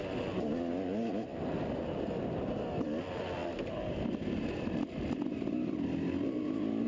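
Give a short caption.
Yamaha YZ250 two-stroke single-cylinder motocross engine, heard onboard while being ridden hard. It runs continuously and loudly, the revs rising and falling again and again as the throttle opens and closes and the gears change.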